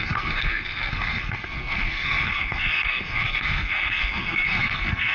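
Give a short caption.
Skis sliding and scraping over wind-packed snow in a steady hiss.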